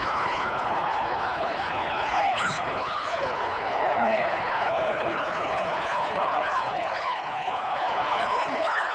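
Arena crowd shouting and cheering: many voices overlapping in a steady loud din, with individual shouts rising and falling above it.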